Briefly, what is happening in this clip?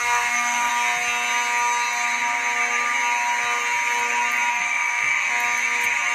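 Simplex fire alarm horns sounding continuously during a horn test, a loud, steady buzzing horn tone with no on-off pattern.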